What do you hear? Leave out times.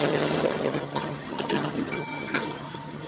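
Paris Métro line 8 train standing at the platform.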